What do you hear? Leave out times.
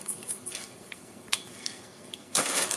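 Packaged groceries being handled and set down on a tile floor: scattered light clicks and knocks from a can and plastic items.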